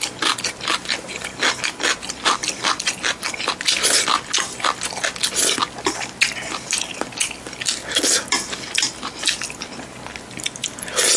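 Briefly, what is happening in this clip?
Close-miked eating sounds of a person eating chewy spicy jjolmyeon noodles.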